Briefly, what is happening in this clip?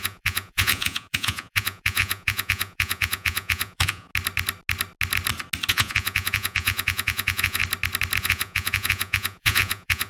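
Rapid, continuous typing on a computer keyboard: a dense run of keystroke clicks.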